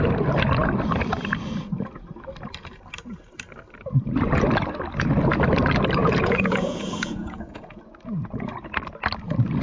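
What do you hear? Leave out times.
Scuba diver breathing through a regulator underwater.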